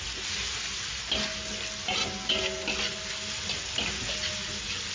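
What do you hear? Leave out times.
Sliced chillies and spice paste frying in oil in a wok, sizzling, while a metal spatula stirs and scrapes them, clinking against the pan many times.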